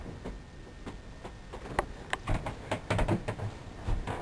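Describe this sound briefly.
Steady hiss from a handheld camcorder's microphone, with scattered light clicks and knocks of handling noise.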